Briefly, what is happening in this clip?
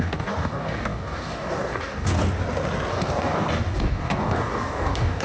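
Skateboard wheels rolling on the smooth concrete of a pool bowl, with scattered sharp clacks and knocks of the board.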